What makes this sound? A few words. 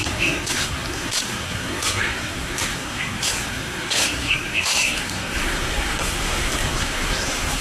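machete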